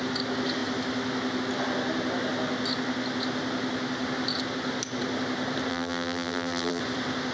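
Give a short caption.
A steady machine hum, even and unchanging, with a few short sharp metal clinks as engine parts are set onto an aluminium crankcase.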